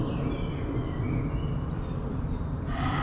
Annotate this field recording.
Trying out a new Primo EM172 boundary mic, hand held, in a local wood at 6pm on a Friday evening. A busy road, 1 Km away on the right (due South), is taking holiday makers to the coast for the weekend. The ever present aircraft are heading to and fro the three main london airports. No wonder the Muntjac deer is sounding a bit cheesed off. Pip power from an LS-10. Shortly after making the recording I was chased home by a heavy rain shower.